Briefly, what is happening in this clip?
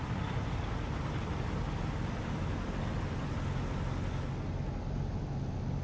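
Diesel engine of a 2004 Mack CL733 truck idling steadily.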